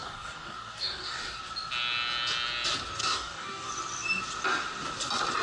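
Astram Line train's sliding doors opening at a station stop: a short buzzer sounds about two seconds in, then the doors knock and slide open, with several sharp clunks. A steady high hum runs underneath.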